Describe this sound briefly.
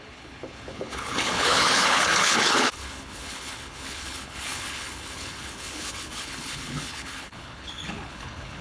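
Handling a steel floor jack under a car.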